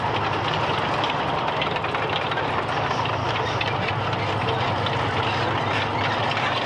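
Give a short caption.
T-34-85 tank driving past, its V-2 V12 diesel engine running steadily under a continuous clatter of steel track links.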